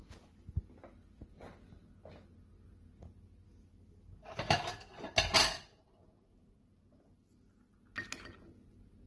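Spoon clinking against a ceramic bowl of Honey Cheerios: light taps in the first few seconds, a louder spell of clatter about halfway, and another short one near the end.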